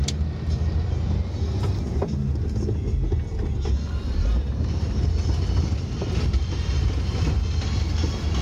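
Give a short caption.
Heavy diesel truck engine running with a steady low rumble, with a few light knocks.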